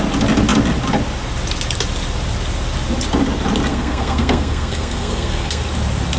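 Meat pieces deep-frying in hot oil in stainless steel commercial deep fryers: the oil bubbling and crackling with many scattered sharp pops, over a steady low hum.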